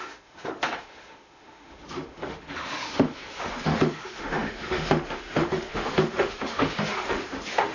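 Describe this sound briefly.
Water splashing and running in a bathtub while hard plastic Henry vacuum cleaner parts are washed by hand, with irregular knocks and scrapes of plastic against the tub.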